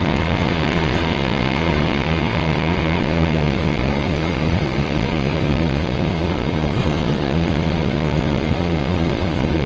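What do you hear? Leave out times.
Steady rumble and rush of a Shinkansen bullet train running, heard inside the passenger car, with a faint steady whine above it.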